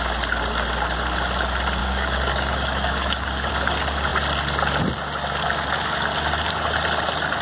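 Steady rush of hot spring water with a low mechanical hum underneath; the deepest part of the hum drops away about four and a half seconds in.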